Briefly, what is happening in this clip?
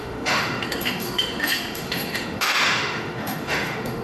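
Steel engine stand adapter arms and bolts clanking and clinking as they are moved and threaded into place, about half a dozen sharp metal knocks, some ringing briefly.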